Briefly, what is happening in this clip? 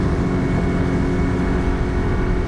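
Small boat's outboard motor running steadily at cruising speed.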